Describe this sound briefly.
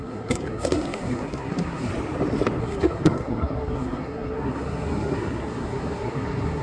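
Steady low rumbling noise, with scattered light clicks and taps over it.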